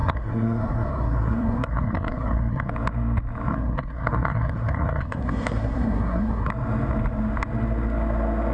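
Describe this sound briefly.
Jet ski engine running at speed, with the rush of water spray and wind and frequent sharp knocks as the hull slaps the chop. It is heard from a camera mounted on the handlebars.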